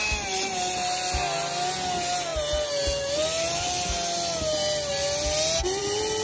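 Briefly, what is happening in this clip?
A wire wheel on a power tool scrubbing paint and rust off a tractor's steel dash panel, stripping it to bare metal.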